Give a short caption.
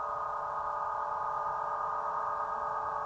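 A 104-inch Aeolian wind harp's strings sounding in the wind: a sustained, organ-like chord of many overlapping steady tones.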